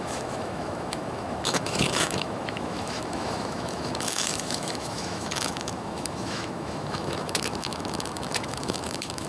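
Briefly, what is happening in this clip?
Small wood fire crackling in a folding metal twig stove while twigs are snapped and fed in, with scattered sharp cracks and snaps.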